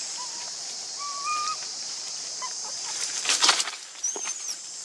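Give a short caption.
Steady high-pitched drone of insects.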